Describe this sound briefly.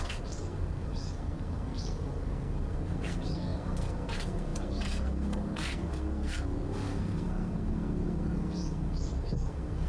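Small birds chirping in short rising calls, often two or three in quick succession, over scattered clicks and knocks of footsteps and handling.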